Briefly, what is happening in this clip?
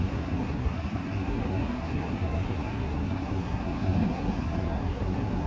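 Tokyu 8500 series electric train running, heard from inside the car: a steady rumble of wheels on rail and running gear.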